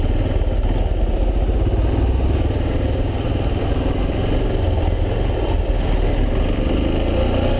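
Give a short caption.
Yamaha XTZ 250 Lander's single-cylinder four-stroke engine running as the motorcycle rides along.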